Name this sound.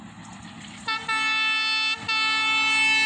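passenger train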